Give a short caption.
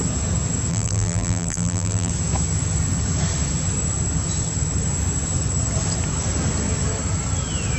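Outdoor ambience.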